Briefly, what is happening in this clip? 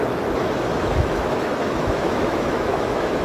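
Shallow, rocky river running steadily over stones and riffles: an even rush of water.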